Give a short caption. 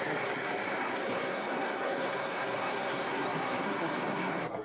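Boeing 737-800 jet engines at takeoff thrust: a steady, loud roar as one accelerates down the runway.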